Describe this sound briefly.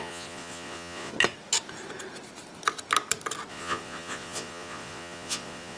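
Metal lock-picking tools, a tension wrench and a thin steel pick, clicking and rattling against a six-pin WILKA euro cylinder.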